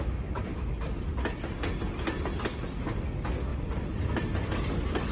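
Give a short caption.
Freight train cars rolling past at close range: a steady, loud rumble of steel wheels on rail, with a continuous stream of clicks and clacks from the wheels.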